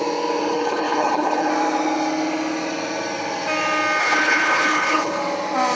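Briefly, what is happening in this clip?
Factory-fitted DCC sound decoder in an Accurascale OO gauge Class 55 Deltic model, playing the Napier Deltic diesel engine sound through its small onboard speaker, thin on bass.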